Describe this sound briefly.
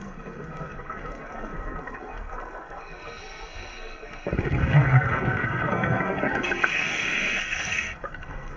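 Scuba diver breathing through a regulator underwater: the bubbling of each exhaled breath and a hissing inhale.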